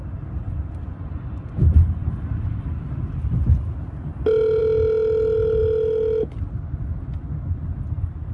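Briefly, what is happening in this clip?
Telephone ringback tone through the car's hands-free speakers.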